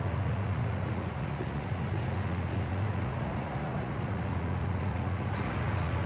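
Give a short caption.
A steady low hum that holds one pitch throughout, over a faint even background noise.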